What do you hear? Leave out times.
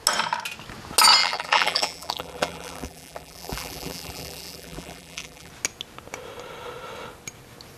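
Metal rod tapping the ejector pins of an aluminium injection mold to break the cast plastic parts loose.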